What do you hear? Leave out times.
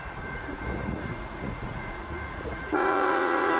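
Air horn of a BNSF freight's lead GE ES44DC locomotive sounding the grade-crossing signal: two long blasts, one short and one long, each a chord of several notes.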